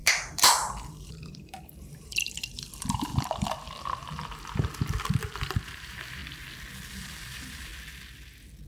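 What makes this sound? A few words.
soda can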